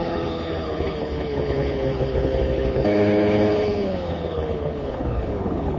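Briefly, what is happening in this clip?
Mosquito Air ultralight helicopter's engine and rotor running steadily at hover power.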